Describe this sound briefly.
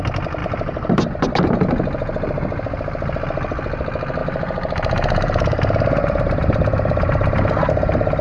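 Fishing boat's engine running steadily with a fast, even chugging.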